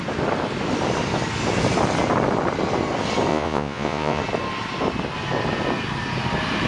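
Caterpillar 793D mining haul truck's diesel engine running loud and steady as the loaded truck drives by, with a deep rumble under a dense noise. A second, empty haul truck passes close in front of it near the start.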